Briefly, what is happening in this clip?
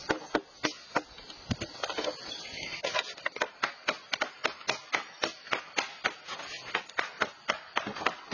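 Repeated sharp chopping and knocking blows on wood and bamboo, with a machete cutting bamboo poles.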